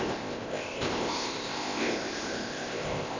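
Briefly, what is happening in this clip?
Electric 1/10-scale short course RC trucks with 13.5-turn brushless motors racing on an indoor dirt track: a steady mix of motor whine and tyre noise, echoing in the hall.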